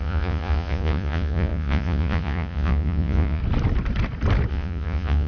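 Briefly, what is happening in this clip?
BH Lynx full-suspension mountain bike riding over a rocky singletrack: wind buffeting the on-bike camera microphone as a heavy rumble, with tyres crunching over stones and the bike rattling and clattering in a dense run of knocks over the bumps.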